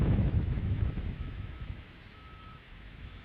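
Wind buffeting an outdoor nest-camera microphone as a low rumble that eases off about halfway through. Over it come faint short beeps at one steady high pitch, several times.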